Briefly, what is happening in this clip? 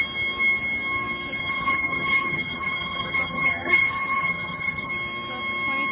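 Induction melting furnace running: a steady high-pitched hum with overtones above a constant rushing shop noise.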